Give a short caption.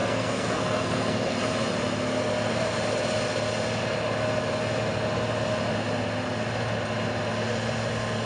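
Hycat low-ground-pressure tracked drilling rig driving over grass, its engine running at a steady note that fades slowly as the rig moves away.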